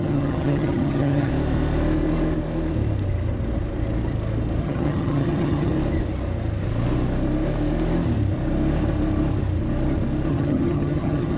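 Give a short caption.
ATV engine running while riding along a dirt trail.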